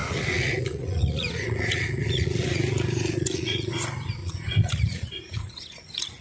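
A low, drawn-out growling call lasting about three seconds, with a few faint clicks around it.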